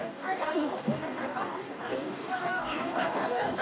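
Many people talking at once: overlapping chatter of several voices, none standing out. A low hum stops just after the start.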